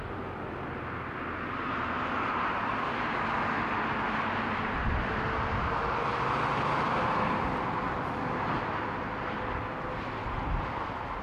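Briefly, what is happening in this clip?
Airbus A330-243 airliner on final approach.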